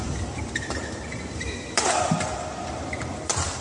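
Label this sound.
badminton rally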